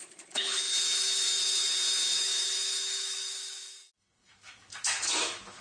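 Metal lathe boring the inside of an aluminium spacer: a steady cutting noise with a steady whine in it, starting sharply about half a second in and dying away around four seconds. Then a few knocks from handling metal parts, one louder clunk among them.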